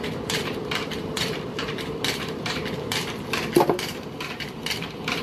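Rapid, fairly regular knocking, about two or three knocks a second, over a steady low hum, with one louder sharp knock about three and a half seconds in.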